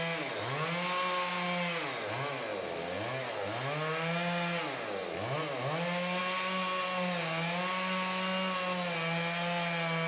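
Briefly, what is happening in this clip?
Two-stroke chainsaw at full throttle cutting into a log.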